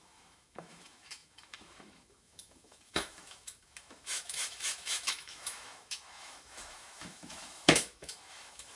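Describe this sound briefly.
Plastic spray mop being worked over hard floors: scattered sharp clicks and knocks from its head and handle.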